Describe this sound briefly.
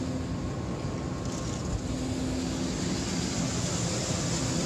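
Combine harvester running steadily, a continuous engine and machinery drone with a low hum.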